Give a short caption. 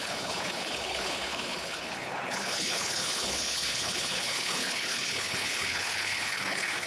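Wood lathe turning a wooden blank while a hand-held gouge cuts into its spinning face, hollowing the cavity of a wooden glassblowing mould: a continuous scraping, shaving cut with wood chips flying off.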